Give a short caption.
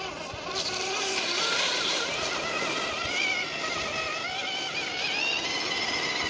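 Axial SCX10 II RC crawler's electric motor and gears whining, the pitch rising and falling as it drives.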